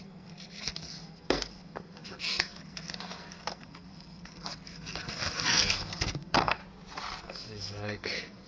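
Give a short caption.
Cardboard laptop box and its paper packaging being handled and unpacked: irregular scraping, rustling and light knocks, over a steady low hum.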